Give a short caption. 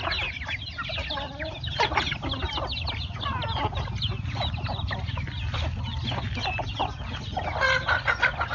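A flock of chickens and roosters clucking continuously as they peck at scattered grain.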